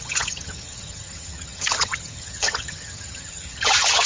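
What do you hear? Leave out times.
Hands sloshing and splashing in shallow muddy water while groping through the mud for fish, an irregular run of small splashes and trickles.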